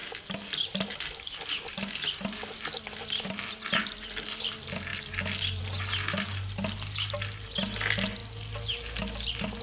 Brodce, Kněžice, Česko - Na zahradě
Kraj Vysočina, Jihovýchod, Česká republika